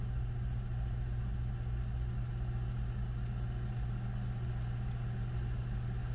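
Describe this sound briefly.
Washing machine drum spinning at a steady speed, heard from inside the drum: a loud, even hum with a strong low drone that holds unchanged throughout.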